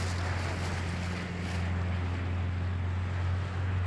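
Motorboat engine running with a steady low hum, under the noise of wind on the microphone and choppy waves.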